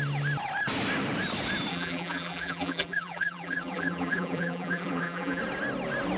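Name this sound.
siren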